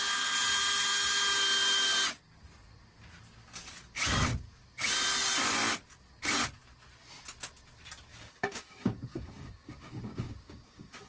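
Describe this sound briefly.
Wood being sawn by hand in a run of quick, even strokes.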